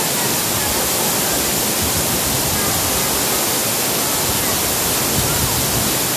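Waterfall pouring down a rock face into a plunge pool: a steady, even rush of falling water.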